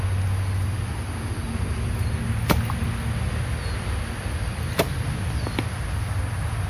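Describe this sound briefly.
Long-handled hoe chopping into mud and soil in a narrow drain, with about five sharp, irregular knocks of the blade. A steady low rumble runs underneath.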